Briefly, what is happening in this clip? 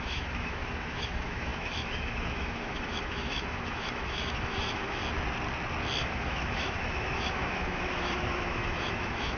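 Outdoor ambience from a nest camera's microphone: a steady hiss with a low hum beneath it, and many short, high chirps or ticks scattered irregularly throughout.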